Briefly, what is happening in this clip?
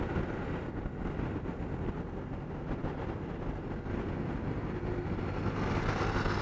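Honda PCX 160's single-cylinder engine cruising at about 50 km/h: a steady engine hum with wind and road noise from the ride.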